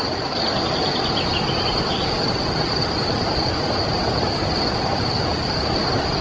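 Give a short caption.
A steady high-pitched insect trill runs over a faint outdoor hiss.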